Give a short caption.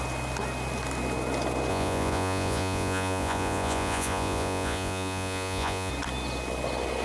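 Collared peccary (javelina) rooting in stony desert soil.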